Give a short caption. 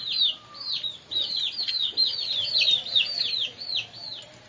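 Birds chirping faintly.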